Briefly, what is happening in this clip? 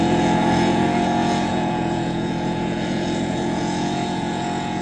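Side-by-side UTV engine running at a steady speed as it drives away, its sound fading steadily.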